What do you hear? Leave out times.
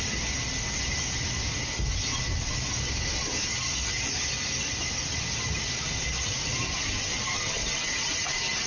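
Bernina Express train running on a tight curve: a low wheel rumble with a thin, steady high squeal from the wheels on the rails.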